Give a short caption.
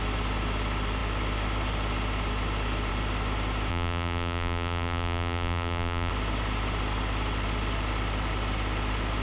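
Green tractor's diesel engine running steadily under load while mowing grass with a disc mower, together with the mower's drive.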